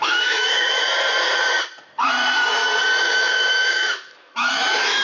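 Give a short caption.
A large hog squealing in distress while it is held down for slaughter: four long, loud, steady-pitched squeals with short breaks between them.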